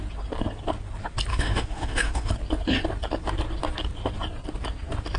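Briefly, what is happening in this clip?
Close-miked eating of spicy instant noodles in soup with meatballs and boneless chicken feet: wet chewing and biting with many sharp mouth clicks and occasional crunches.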